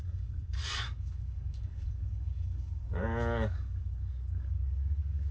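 A steady low rumble throughout, with a short rustle about a second in and a man's brief hummed "mm" about three seconds in, slightly rising then falling in pitch.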